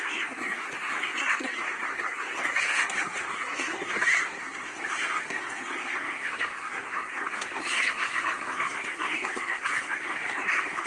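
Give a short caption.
A large flock of 32-day-old broiler chickens calling together in a steady, dense chatter of many overlapping calls.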